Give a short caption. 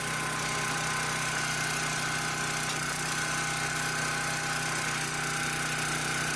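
Small gasoline engine of a County Line 25-ton log splitter running at a steady speed.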